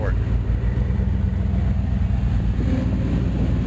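Classic car engines running at low revs, a steady low engine note, as a 1968 Camaro Rally Sport convertible cruises slowly past.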